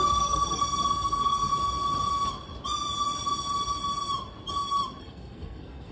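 Steam whistle of locomotive B 5112 sounding three blasts, two long and one short, a steady high tone. Under it runs the rumble of the moving train on the rails.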